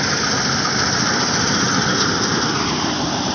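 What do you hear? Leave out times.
New Hind 999 combine harvester running steadily while cutting and threshing rice paddy, a continuous loud engine and machinery drone.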